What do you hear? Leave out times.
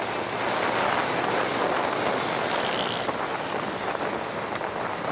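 Steady rush of wind and road noise heard aboard a moving vehicle, with wind buffeting the microphone.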